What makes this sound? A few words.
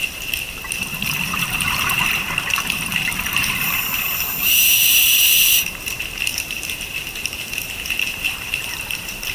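scuba regulator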